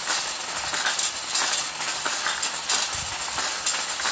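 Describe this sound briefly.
Meccano Archimedean ball roller running: a steady, dense clatter of balls clicking and rolling along its metal spiral tracks, with a faint low hum from its electric drive motor underneath.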